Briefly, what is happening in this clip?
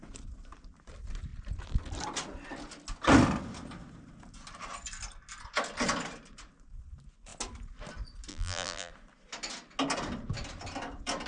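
Knocks, scrapes and rustling as plastic water containers are handled in the metal bed of a pickup truck.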